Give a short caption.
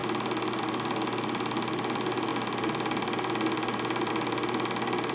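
Home-movie film projector running: a steady mechanical whir with a fast, even clatter from its film mechanism.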